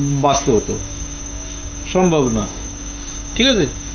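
A man lecturing in short phrases with pauses between them, over a steady high-pitched whine in the background.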